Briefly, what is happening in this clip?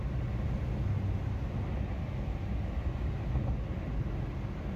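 Steady road noise inside a moving car at highway speed: a constant low rumble of tyres and engine.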